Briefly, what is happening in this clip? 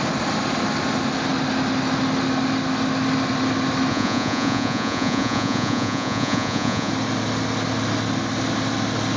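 8070 combine harvester running steadily under load while cutting rice, its engine and threshing machinery making an even hum.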